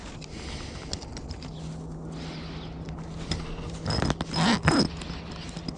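Small metallic clicks and scrapes of multi-tool pliers squeezing a rooftop tent's zipper slider so that it grips the track again, then the zipper rasping along its track in two short pulls a little past the middle.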